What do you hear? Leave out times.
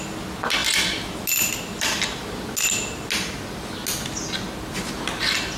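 Steel bolts clinking against each other and the metal as they are pulled out of a Mitsubishi 4B10 engine's upper oil pan and gathered in the hand.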